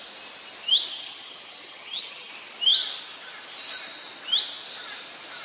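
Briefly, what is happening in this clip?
Birds chirping.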